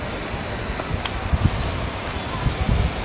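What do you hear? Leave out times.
Wind rumbling and buffeting on the microphone over a steady outdoor hiss.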